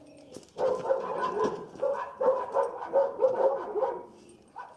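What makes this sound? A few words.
dog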